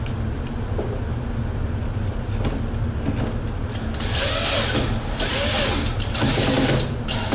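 DeWalt cordless drill driving screws into a metal electrical box's receptacle cover. It runs in several short spurts of about a second each, starting about three and a half seconds in, and ends in a quick series of clicks.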